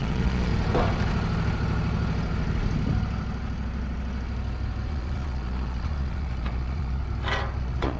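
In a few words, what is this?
sawmill engine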